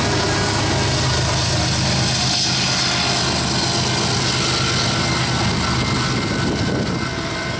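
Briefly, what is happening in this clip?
Freight train of tank cars rolling past, with steel wheels running over the rails.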